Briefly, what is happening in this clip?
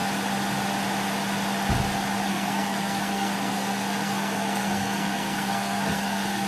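Steady motor hum of a kitchen fan, with a few sharp clicks.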